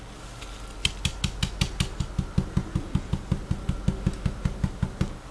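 Dome stencil brush stippling straight up and down through a plastic stencil onto a ridged door mat: a quick, even run of soft taps, about five a second, starting about half a second in and stopping shortly before the end.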